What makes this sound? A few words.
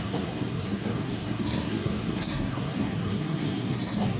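animal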